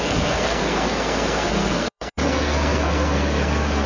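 Steady outdoor hiss, broken by a short drop to silence a little after two seconds. After the drop, the low, steady engine hum of an approaching pickup-truck taxi (songthaew).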